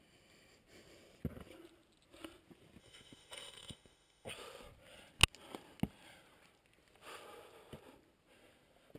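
A climber's breathing, a breath every second or two, mixed with sharp knocks against the rock as they scramble up a granite chimney; the loudest knock comes about five and a half seconds in.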